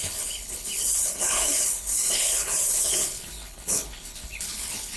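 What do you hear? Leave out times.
Newspaper crackling and rustling under a dog's paws and a small chick moving about on it, in scattered short crackles.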